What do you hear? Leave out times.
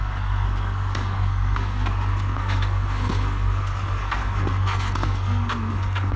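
Tennis on an outdoor court: shoes scuffing and stepping on the court surface, with sharp clicks of ball bounces and racket strikes, over a steady low rumble.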